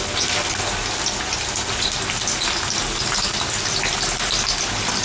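Sliced onions sizzling in hot oil just after being dropped into the pot, a steady hiss with many small crackling pops. This is the start of frying the onions until golden.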